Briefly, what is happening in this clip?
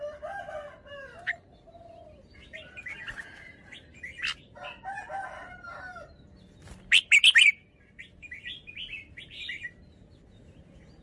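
Red-whiskered bulbul singing.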